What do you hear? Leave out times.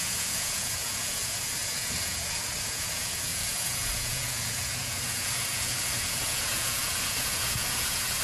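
Raw bacon strips sizzling on a hot propane flat-top griddle: a steady frying hiss that starts suddenly as the first strips go down.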